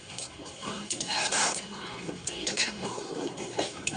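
Metal spatula stirring a thick curry in a metal kadhai, scraping and clinking irregularly against the pan's sides and bottom.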